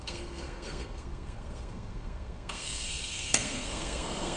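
TIG welding arc from an ESAB Renegade ET 300i inverter struck about halfway through: a sudden, steady hiss starts, with one sharp crack about a second later.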